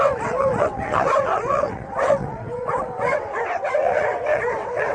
America del Nord - Sledding dogs
YT, Canada, 28 February